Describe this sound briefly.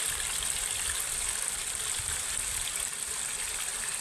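Nutrient water trickling steadily out of the ends of hydroponic lettuce channels and splashing into the return gutter below, with a steady high-pitched hiss over it.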